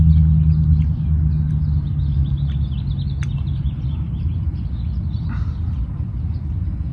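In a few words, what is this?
vehicle engine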